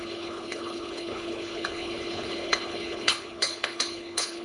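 A spoon knocking and clinking against a dish about six times in quick succession in the latter half, scraping out and smoothing freshly made lemon custard, over a steady hum.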